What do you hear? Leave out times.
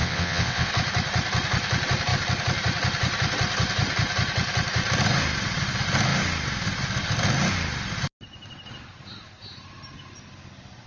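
Ducati S2R 1000's air-cooled L-twin running on its stock silencers: a steady, pulsing idle.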